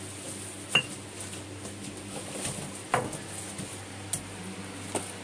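A metal spoon clinking against a bowl while stirring dry spice powder: several sharp clinks, the loudest about half a second in.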